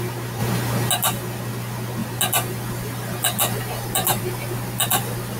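Computer mouse buttons clicking: about six quick press-and-release double clicks spread roughly a second apart, over a faint steady low hum.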